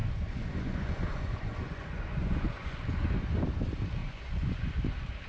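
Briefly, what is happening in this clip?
Wind buffeting a bike-mounted action camera's microphone while riding, a low fluctuating rumble with a fainter hiss above it.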